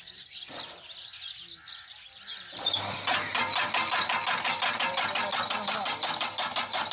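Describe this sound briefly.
Motor-driven chaff cutter (toka machine) running.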